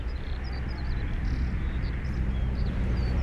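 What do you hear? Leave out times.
Ambient field recording of open pasture: small birds singing in quick high chirps and whistles over a steady low drone. A road vehicle's noise grows slowly louder as it approaches.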